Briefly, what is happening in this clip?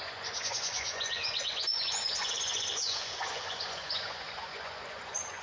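A fountain jet splashing into a pool gives a steady rush of water.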